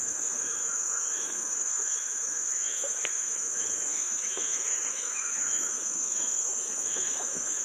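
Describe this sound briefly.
Dense insect chorus: a steady high-pitched drone.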